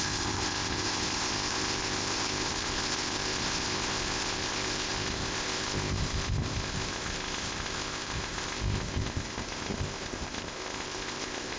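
Car engine idling steadily, with the air conditioning on. A few irregular low bumps and rumbles come through about halfway through.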